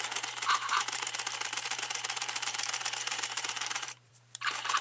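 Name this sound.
robot dog toy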